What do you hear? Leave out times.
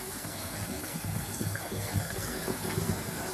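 Chopped tomatoes simmering and sizzling in oil in a kadai on the stove, a steady hiss.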